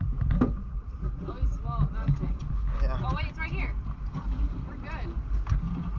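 Steady low wind rumble on the microphone aboard an open boat, with a single sharp knock just under half a second in and muffled voices in the middle.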